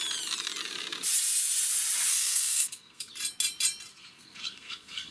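An electric drill spinning down with a falling whine after drilling the steel sprocket, then a steady loud hiss for about a second and a half. After that come light metallic clicks and clinks of small parts being handled.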